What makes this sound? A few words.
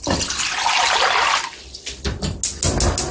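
water pouring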